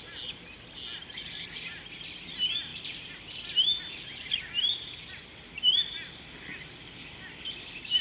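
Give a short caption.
Wild birdsong.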